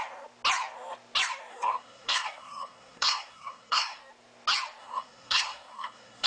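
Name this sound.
dog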